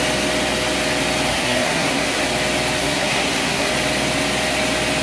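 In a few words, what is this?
band sawmill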